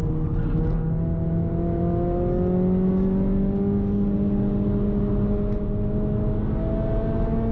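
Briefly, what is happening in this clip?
Renault Clio 197's 2.0-litre four-cylinder engine under hard acceleration on track.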